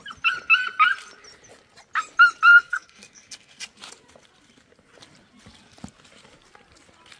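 Puppy yapping in two quick runs of short, high yelps, about four in each, a second or so apart, as it plays. Faint scuffing follows.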